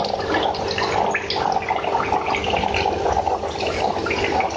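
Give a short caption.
Aquarium water bubbling and trickling, a steady stream of small pops and splashes, over a steady hum.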